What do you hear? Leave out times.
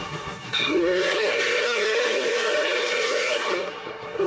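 Reading & Northern 425's Pacific steam locomotive blows its replica CNJ three-chime whistle in the grade-crossing signal: long, long, short, long, each blast sagging slightly in pitch as it starts and ends.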